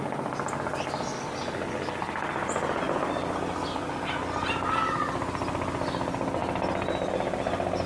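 A light two-bladed helicopter flying at a distance, its rotor beating in a fast, even chop that grows louder near the end as it comes closer. Small birds chirp now and then in the background.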